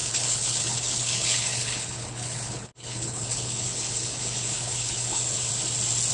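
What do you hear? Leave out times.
Ribeye steak searing in oil in a cast-iron skillet, sizzling steadily over a low hum.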